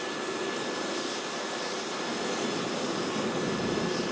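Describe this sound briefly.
JAS-39 Gripen's Volvo RM12 turbofan running on the ground.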